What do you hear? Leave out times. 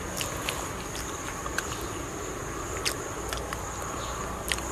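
A steady high-pitched insect trill, with scattered sharp clicks over it.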